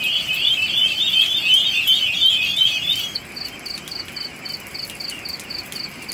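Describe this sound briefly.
Ducklings peeping in short, scattered calls over a steady high drone of insects.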